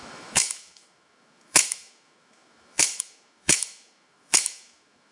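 CO2-powered airsoft Beretta M92 A1 pistol firing six single shots, spaced unevenly about a second apart. Each shot is a sharp pop followed closely by a fainter click.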